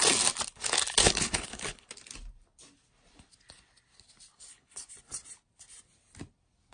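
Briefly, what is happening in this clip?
Magic: The Gathering cards being handled and flipped through close to the microphone.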